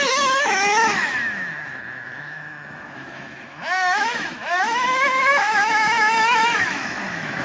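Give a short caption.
Traxxas Revo 3.3 nitro RC monster truck's small two-stroke glow-fuel engine revving in about eight bursts, the pitch climbing and falling with each squeeze of the throttle and dropping back to a lower, quieter running note between them.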